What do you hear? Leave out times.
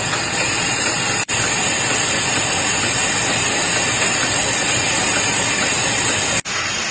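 Tissue napkin folding machine running steadily: an even, continuous mechanical noise from its rollers and folding heads.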